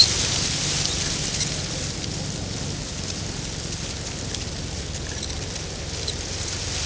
Lithuania, Utena, last years's reed in water - last years's reed in water
sounds in the grass, near water